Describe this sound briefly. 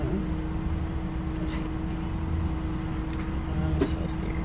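Car engine idling, heard from inside the cabin: a steady low rumble with a constant hum.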